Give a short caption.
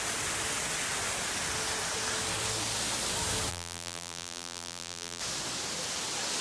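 Steady rush of falling water: an even hiss with no breaks.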